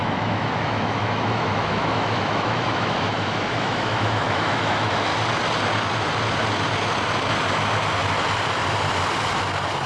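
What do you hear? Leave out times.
Lockheed L-1049 Super Constellation's four Wright R-3350 radial piston engines running at power in a loud, steady drone during a ground roll.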